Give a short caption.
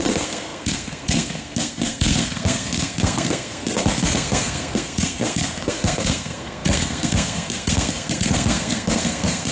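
Consumer firework cakes firing volley after volley.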